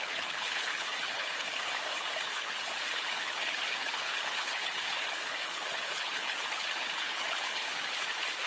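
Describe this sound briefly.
River water pouring over rock and sticks at a small beaver-dam waterfall, a steady rushing and splashing that stays even throughout.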